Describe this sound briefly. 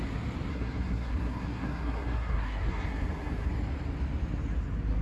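Road traffic noise.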